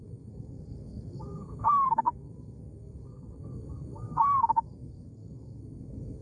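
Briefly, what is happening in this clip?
Zebra doves (perkutut) cooing.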